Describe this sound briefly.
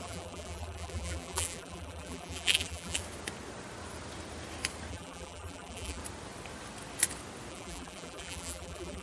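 Eastern Hermann's tortoise eating leafy greens: its beak snips and tears the leaves with sharp, crisp crunches at irregular intervals, about ten in all.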